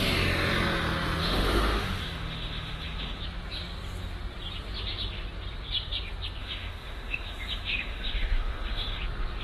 Nangan Township, Taiwan - Birdsong
In the corner of the road, Birdsong, Traffic Sound